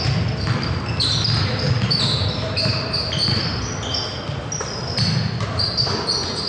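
Basketball shoes squeaking again and again on a hardwood gym floor as players cut and stop, with a basketball bouncing.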